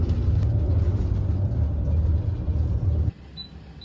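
Steady low rumble of road and engine noise inside a moving van's cabin. About three seconds in it cuts off abruptly to quieter surroundings, where a fuel pump's card-reader keypad gives two short high beeps.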